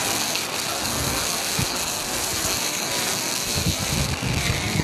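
Wind buffeting the microphone in low gusts over a steady rushing hiss, strongest about four seconds in.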